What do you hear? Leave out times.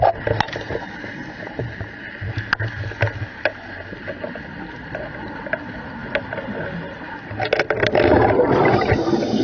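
Steady watery hiss with scattered sharp clicks and knocks.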